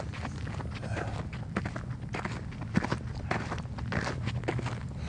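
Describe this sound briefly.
Footsteps of a person walking steadily over outdoor ground, with irregular short scuffs and crunches throughout and a low steady rumble underneath.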